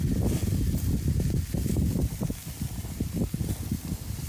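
Pork chops sizzling on a gas grill's hot grates, a steady hiss. Wind buffeting the microphone adds loud, irregular low rumbling throughout.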